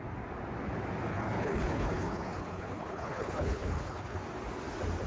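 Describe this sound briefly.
A car passing through the wooden covered bridge on the roadway beside the walkway.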